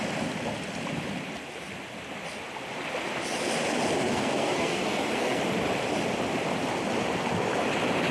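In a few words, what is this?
ocean waves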